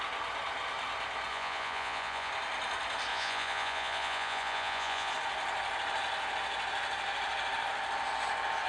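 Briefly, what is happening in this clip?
HO scale model train running along the layout's track, a steady mechanical running noise that grows slightly louder as it approaches.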